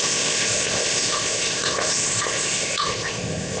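Beef, yogurt and spices sizzling steadily in hot oil in a metal pot as a spoon stirs them to fry the masala, with a few sharp clicks of the spoon against the pot in the second half.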